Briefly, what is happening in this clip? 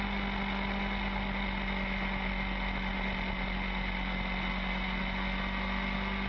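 Two-stroke shifter kart engine heard from the onboard camera, running at a steady, unchanging pitch with no gear changes, over a steady rush of wind and road noise on the microphone.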